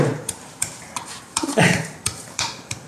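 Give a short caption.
Garlic being pounded with a pestle in a small steel mortar.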